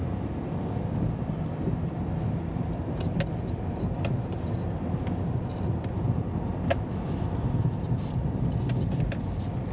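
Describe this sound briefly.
Steady low engine and tyre rumble inside the cab of a pickup truck driving slowly over a rough grass field, with frequent light rattles and clicks as it bumps along.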